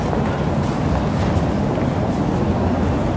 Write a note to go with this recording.
A small soundwalk on a normal summer day on the busiest street in the city. Recorded with Zoom Hn4 Pro.